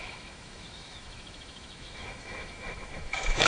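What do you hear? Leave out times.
Fly line swishing through the air during fly casting.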